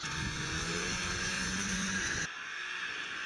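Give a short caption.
Snowmobile engine revving up and down under throttle, its pitch rising and falling again and again over a steady high hiss, with several abrupt breaks in the sound.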